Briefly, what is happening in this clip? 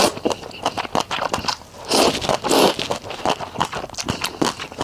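A person eating a bowl of rice noodle soup: loud slurps of noodles and sips of broth from a spoon, with chewing full of small clicks in between.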